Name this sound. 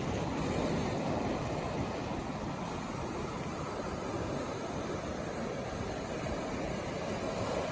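ocean surf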